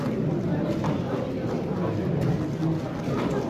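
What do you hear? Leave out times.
X-Man Galaxy v2 Megaminx being turned fast in a speedsolve: frequent short plastic clicks and clacks from its turning faces, over steady chatter of many voices in the hall.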